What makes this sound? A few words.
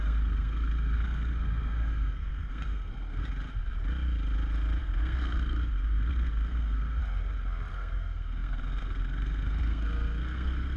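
dirt bike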